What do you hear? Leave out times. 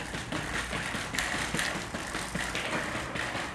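Solo12 quadruped robot's feet tapping rapidly and unevenly on foam floor mats as it steps to keep its balance while being pushed, over a steady whine from its leg motors.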